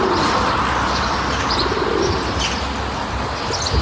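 A pigeon cooing, two soft low calls about a second and a half apart, with small birds chirping faintly and briefly high above it.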